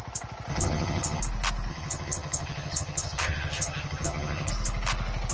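SYM VF 185's single-cylinder four-stroke engine idling with a fast, even pulse. A deep low hum swells in twice for about a second and a half each time, then drops away.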